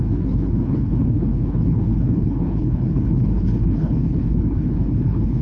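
Steady low rumble inside the cabin of a Boeing 737-800 in flight, heard from a window seat by the wing: its CFM56-7B turbofan engines and the rush of air over the fuselage.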